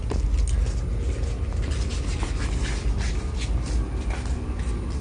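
Rubbing and rustling over a low rumble, with many short scattered clicks: handling noise on a handheld phone microphone carried while walking.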